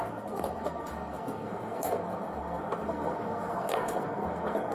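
Hard pieces of peanut brittle clicking and rattling against a clear plastic tub as they are packed in by hand, with sharp clicks at the start, about two seconds in and about four seconds in.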